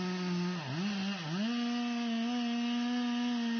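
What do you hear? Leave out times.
Two-stroke chainsaw running at high revs while cutting into a tree trunk, its pitch dipping briefly several times under load.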